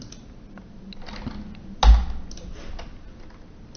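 Scattered faint computer mouse clicks and keyboard taps, with a louder soft thump about two seconds in.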